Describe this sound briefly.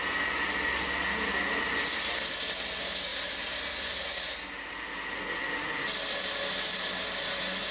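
Electric hand-held rotary grinders running as jade is carved, a steady high whining and grinding noise.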